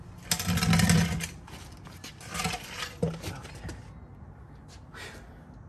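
Heavy Borg-Warner BW35 automatic transmission dragged out from under the car and scraping across concrete, loudest about a second in, with a second shorter scrape around three seconds in.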